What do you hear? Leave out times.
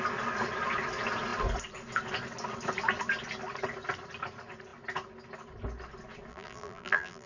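Water sloshing and splashing inside a front-loading washing machine drum as it turns, heard from inside the drum.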